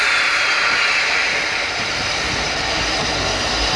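Narrow-gauge steam locomotive pulling away with its cylinder drain cocks open, steam hissing loudly. The hiss fades about two seconds in as the low rumble of the moving train grows.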